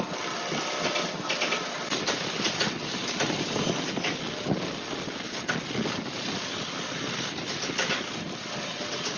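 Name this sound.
wood lathe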